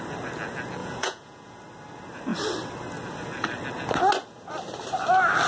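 Hatchimal toy pecking at the inside of its plastic egg shell to hatch: two sharp taps, about three seconds apart.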